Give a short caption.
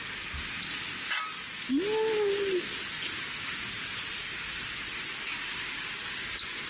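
Steady sizzle of leftover egg batter frying in a pan on a camp gas stove.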